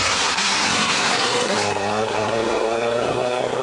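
Rally car passing at speed, its engine note climbing about a second in and then held at high revs as it accelerates away, with tyre and road noise.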